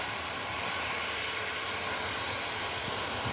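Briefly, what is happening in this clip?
Boeing 737-400 freighter's CFM56 turbofan engines running with a steady jet whine as the aircraft taxis onto the runway.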